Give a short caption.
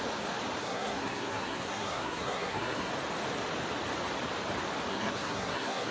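Mountain creek rushing over rocks in whitewater rapids: a steady, unbroken rush of water.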